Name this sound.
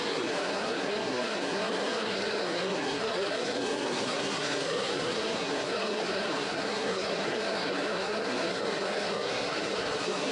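steam locomotive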